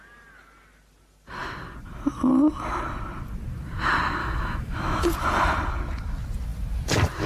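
A person gasping and sobbing in grief. The breaths start suddenly after a second and a half of near quiet, with a few sharp, louder catches of breath.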